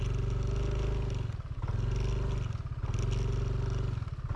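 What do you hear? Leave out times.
Yamaha motor scooter's engine running under light throttle, ridden slowly over a rough, rutted dirt road.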